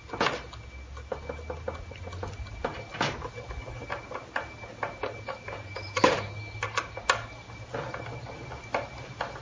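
Hand screwdriver driving a wood screw into a pine board until it is snug: faint, irregular clicks as the screw turns, with one louder click about five and a half seconds in.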